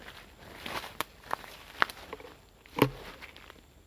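Footsteps crunching on dry grass and leaf litter: a few irregular steps, with a louder thump about three seconds in.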